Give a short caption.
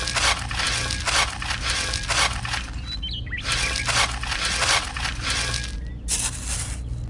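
Miniature metal trowel scraping and digging into dried mud, a run of short gritty scrapes with crunching as the crust breaks into clods.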